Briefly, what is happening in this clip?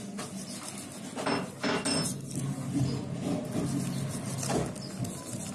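Raw chicken pieces handled in a steel bowl, with a few sharp clinks and knocks against the metal bowl.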